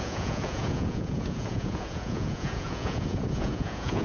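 A steam-hauled passenger train running along the track: a steady rumble of carriage wheels on the rails, with wind buffeting the microphone.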